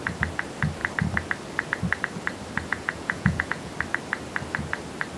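Fast typing on a smartphone's touchscreen keyboard: a quick run of faint, short, high clicks, about six a second, one for each key tapped, with a few brief pauses, and soft low taps of fingertips on the glass.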